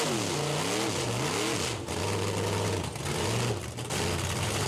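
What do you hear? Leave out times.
Lifted mud-bog pickup trucks' engines revving hard while their big tires spin through deep mud.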